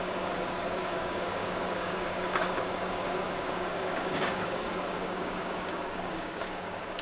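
Steady mechanical hum of a stall kitchen, with a few light clinks of a metal ladle, pot lid and soup bowl as broth is ladled out and the pot is covered.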